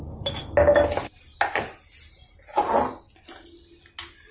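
Metal spoon clinking and scraping against a glass jar as chunky red chilli pickle is spooned and pressed into it: several separate knocks, the loudest about a second in.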